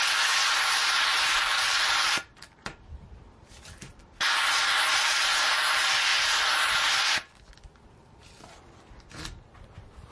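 Handheld steam cleaner jetting steam through a towel-wrapped nozzle onto vinyl decal, an even hiss in two blasts of about three seconds each with a short pause between, softening the decal's adhesive so it peels off.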